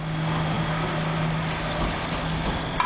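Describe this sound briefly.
Tire bead separator machinery running with a steady low hum, with several sharp metallic knocks as a truck tire is handled onto the machine.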